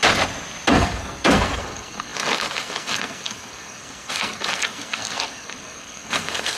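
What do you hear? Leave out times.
Repeated blows of a hand tool on wood.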